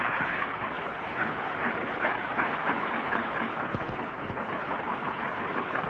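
Steam express locomotive City of Chester, an LMS Coronation-class Pacific, working as it pulls a train out of the station: a steady rush of steam and exhaust noise. The old film soundtrack has no treble.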